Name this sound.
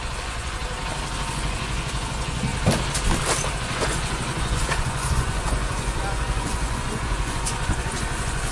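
ambient noise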